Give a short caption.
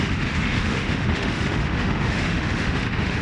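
Wind buffeting the camera's microphone: a steady, loud rumble and hiss.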